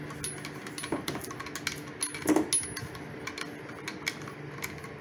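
Light, irregular metallic clicks and rattles of a floor lamp's socket fittings being handled as the threaded screw collar is worked off the socket.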